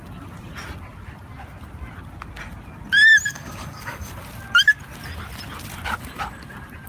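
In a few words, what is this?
dog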